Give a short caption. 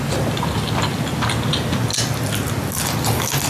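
A person chewing a mouthful of lemon ricotta pancake with lips closed, close to the microphone: irregular small mouth clicks and smacks.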